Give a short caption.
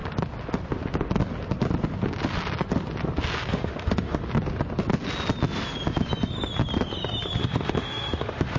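A continuous barrage of many consumer fireworks going off at once: dense, overlapping pops, cracks and bangs.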